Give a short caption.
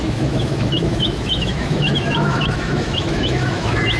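Several young chicks peeping: faint, many short, high, downward-sliding peeps in quick runs throughout.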